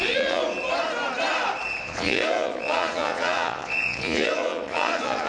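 A crowd of demonstrators chanting a slogan together in repeated shouted phrases, with short high-pitched tones sounding several times over the voices.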